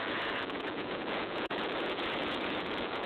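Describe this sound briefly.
Wind rushing over the microphone while riding a moped scooter along a road, with the scooter's small engine running steadily underneath.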